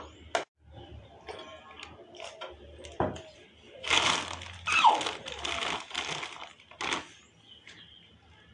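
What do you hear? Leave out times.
Scattered clicks and knocks of steel kitchenware at a gas stove.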